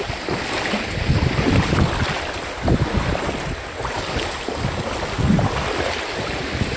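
Wind buffeting the microphone in irregular gusts, over the steady wash of small waves in shallow water on a sandy tidal flat.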